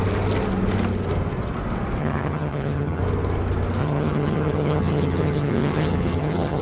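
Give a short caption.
Mitsubishi A6M2 Zero's radial engine and propeller droning steadily as the fighter flies aerobatics overhead.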